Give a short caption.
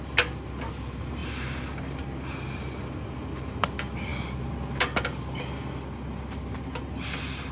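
Heavy strongman yoke being carried through step-ups: a few sharp metal clanks.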